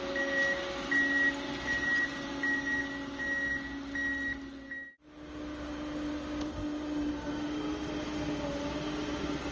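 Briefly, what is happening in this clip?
Prinoth snow groomer's diesel engine running.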